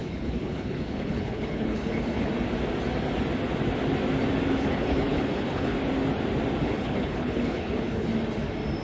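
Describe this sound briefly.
An Intercity train of passenger coaches rolling out of the station past the listener.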